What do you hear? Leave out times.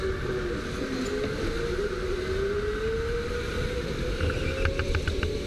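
Go-kart motor whining as it drives laps, its pitch climbing on each straight and dropping sharply into the corners, over a steady low rumble from an onboard camera.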